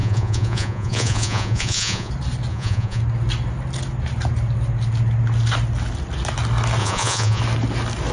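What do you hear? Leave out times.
Nylon fabric and straps of a Byrna Shield backpack rustling as they are folded and handled.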